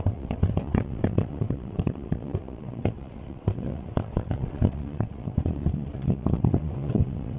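Fireworks display going off in a dense, irregular barrage of bangs and crackles, several a second, overlapping without pause.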